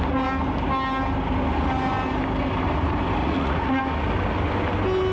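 Lorry horns tooting in short blasts, several times, over the low running of diesel tractor units driving past in a slow convoy; the last toot, near the end, is lower in pitch.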